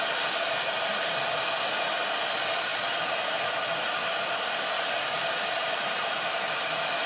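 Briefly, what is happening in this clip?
CNC router spindle running at high speed as a fine engraving bit carves a wooden dowel turned on the rotary axis. It is a steady whine with hiss over it, unchanging throughout.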